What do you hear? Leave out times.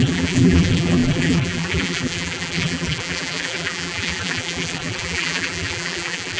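Rain falling steadily in a thunderstorm, a constant hiss.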